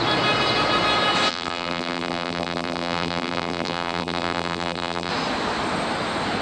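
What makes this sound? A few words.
street traffic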